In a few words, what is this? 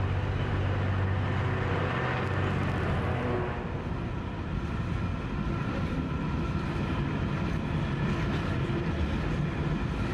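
freight train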